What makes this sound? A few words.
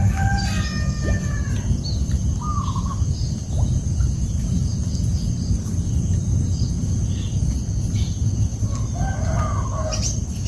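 rooster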